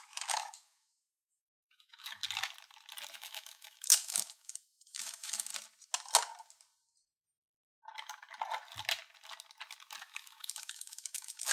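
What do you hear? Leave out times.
Plastic packaging of small toys crinkling and tearing as it is unwrapped, in several bursts with short silences between, and a few sharp clicks.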